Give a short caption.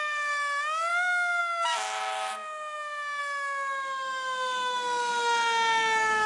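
Fire engine's mechanical Federal Signal Q siren wound up repeatedly, each time rising sharply and sagging slowly.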